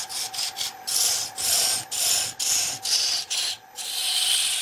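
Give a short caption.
Wood lathe turning a wooden blank while a hand-held turning tool cuts it.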